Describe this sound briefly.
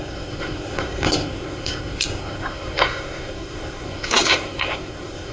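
Small sharp metallic clicks and taps of spring bars and a spring bar tool against the lugs of a gold watch case as a leather strap is fitted, about eight at irregular intervals.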